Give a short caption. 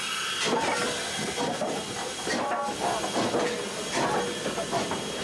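Steam locomotive and train running close by.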